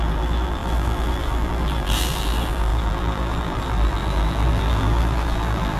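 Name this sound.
RC truck sound module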